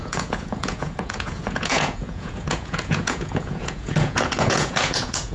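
10 mm ratcheting combination wrench clicking as it loosens small nuts: a run of quick, irregular clicks, thickest about four to five seconds in.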